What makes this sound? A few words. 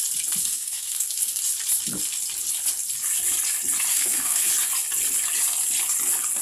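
frying food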